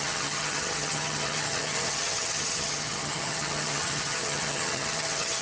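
Tormach 770M CNC milling machine taking a finishing pass with an end mill on a copper block: a steady hiss with a faint spindle hum, the hiss swelling and easing every few seconds as the cutter works around the profile.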